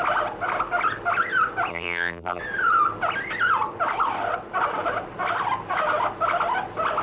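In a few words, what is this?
guinea pig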